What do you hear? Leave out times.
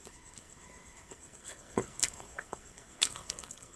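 Close-up eating sounds: a person slurping noodles.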